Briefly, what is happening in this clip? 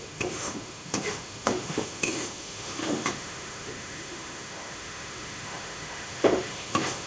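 Thick spice paste sizzling in oil in a metal kadai while a metal spatula stirs and scrapes it in irregular strokes. The masala is being fried down until the oil separates at the sides, the stage before water goes in.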